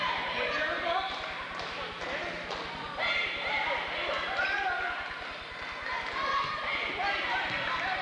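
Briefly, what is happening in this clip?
A basketball being dribbled and bouncing on a hardwood gym floor during live play, with crowd shouts and chatter throughout.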